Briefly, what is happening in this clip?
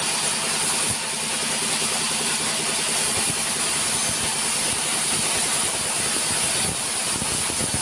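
Large vertical band saw running and ripping a log lengthwise: a steady, continuous high hiss from the blade cutting wood over the low, even hum of the machine's drive.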